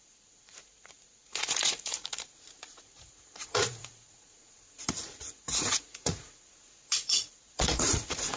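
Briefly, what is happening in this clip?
Plastic-wrapped fireworks packages being handled and shifted about in a cardboard box: crinkling of cellophane and plastic wrap in short irregular bursts, with a couple of dull thuds.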